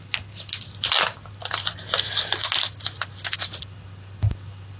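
Thin plastic backing film crinkling and crackling as it is peeled by hand off a small silicone pad, in a run of short crackles that are loudest about a second in.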